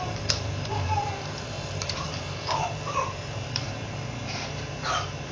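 Electric hair clippers buzzing steadily as they are run over a closely cropped scalp, with scattered light clicks.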